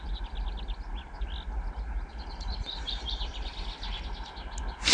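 Small songbirds chirping in quick repeated notes over a steady low wind rumble on the microphone. About four and a half seconds in, a short loud rush of noise, louder than anything else.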